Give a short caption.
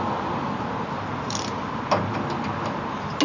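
Scattered short metallic clicks from a GearWrench 120XP ratcheting wrench on a lock nut.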